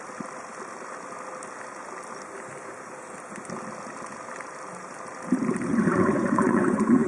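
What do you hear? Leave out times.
Exhaled bubbles from a scuba diver's regulator, heard underwater.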